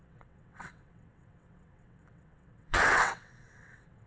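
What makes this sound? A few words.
air blow gun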